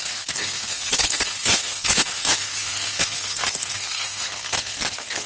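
Sliced onions, green chillies and curry leaves frying in oil in a steel kadhai: a steady sizzle, with a metal spatula clinking and scraping against the pan a few times a second as they are stirred. The onions are at the sautéing stage, turning translucent.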